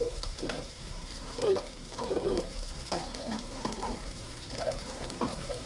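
Fried rice sizzling in a wok while a metal spatula stirs and scrapes it around the pan. Irregular scrapes and knocks of the spatula against the wok come every second or so.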